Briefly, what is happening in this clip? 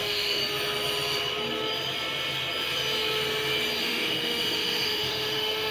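Home-built table saw running, its blade cutting through a plywood sheet.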